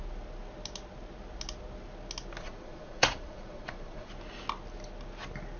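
Computer mouse and keyboard clicks, single or in quick pairs, coming about once a second, with one louder sharp click about three seconds in. A steady low hum runs underneath.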